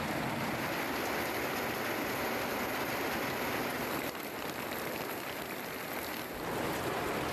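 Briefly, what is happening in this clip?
Heavy rain falling steadily, a dense even hiss.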